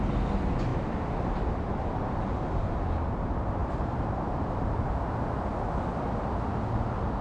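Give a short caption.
Steady city road traffic noise.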